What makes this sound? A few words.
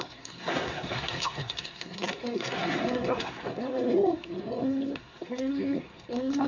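animal calls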